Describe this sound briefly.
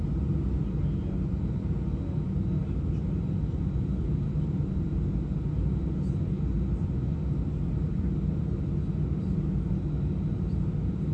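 Steady low rumble inside the cabin of a British Airways Airbus A319 during taxi, its jet engines at idle thrust, with a faint steady whine above it.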